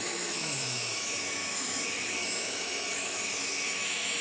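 Heat gun running steadily, a faint whir of its fan and blowing hot air, played over wet epoxy resin to pop air bubbles in the coat.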